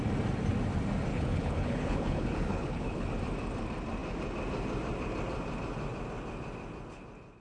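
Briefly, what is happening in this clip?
Class 43 HST power car's Paxman VP185 V12 diesel.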